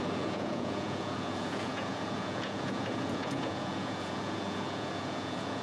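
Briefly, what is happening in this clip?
Metal lathe running with a steady hum.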